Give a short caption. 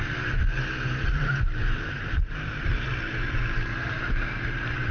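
Honda TRX90 mini quad's single-cylinder four-stroke engine running under racing load, its pitch rising and falling as the throttle opens and closes, heard from a helmet-mounted camera with wind noise.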